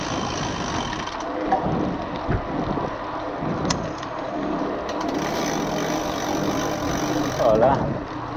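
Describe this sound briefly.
Wind rushing over the camera microphone with the rolling noise of a mountain bike's tyres on a rough lane, broken by frequent short knocks and rattles over bumps.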